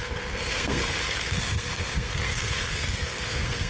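Mutton pieces sizzling steadily as they brown in a hot cast-iron pot over coals.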